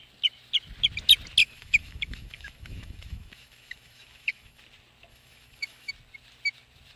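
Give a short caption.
Osprey calling.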